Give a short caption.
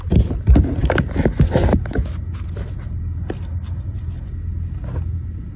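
Camera being handled right at the microphone.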